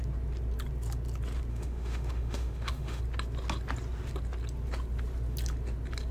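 Close-miked chewing of McDonald's french fries: soft crunches and wet mouth clicks at irregular moments throughout, over a steady low hum.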